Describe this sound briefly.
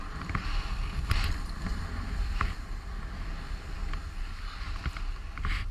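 Skis turning through deep powder snow.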